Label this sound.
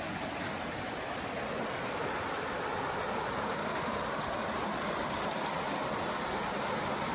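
flowing water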